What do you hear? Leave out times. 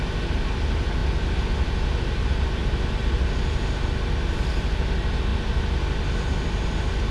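Steady low rumble with a constant, unchanging hum, like a running machine or motor.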